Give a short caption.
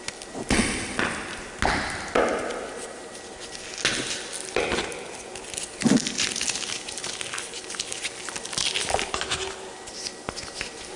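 Blue-dyed gym chalk and crumbled cloud soap being crushed and squeezed by hand: irregular dry crunching and crumbling, with sharp snaps now and then as pieces break.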